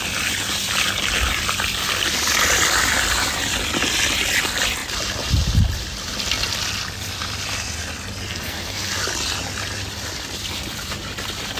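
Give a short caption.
Water pouring and trickling, with splashing that comes and goes as rice is washed.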